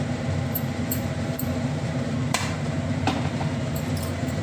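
About six light, sharp clicks and knocks against a cooking pan, the loudest a little past halfway, as fried onions are scattered by hand over layered biryani rice. A steady low hum runs underneath.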